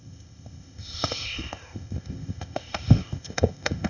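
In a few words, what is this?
cat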